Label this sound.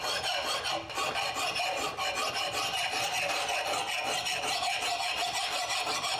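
file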